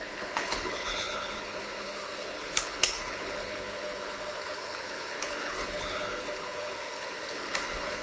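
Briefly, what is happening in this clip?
Electric hand mixer running steadily, its beaters churning a thick, crumbly mixture in a stainless steel bowl.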